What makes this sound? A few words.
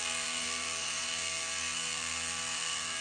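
hair trimmer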